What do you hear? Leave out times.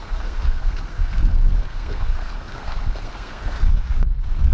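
Wind buffeting the microphone: a loud, gusty low rumble that rises and falls irregularly, with a faint hiss above it.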